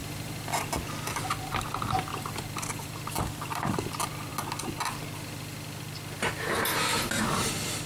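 Light clicks and taps from handling a Fluke 289 multimeter and pressing its keypad buttons, coming irregularly and loudest a little after seven seconds in, over a faint steady hum.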